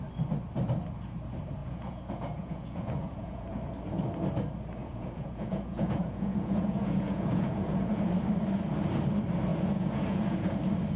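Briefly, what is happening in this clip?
Running sound of a Keisei new AE-series express train, heard from inside a passenger car.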